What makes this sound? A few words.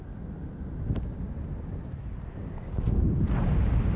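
wind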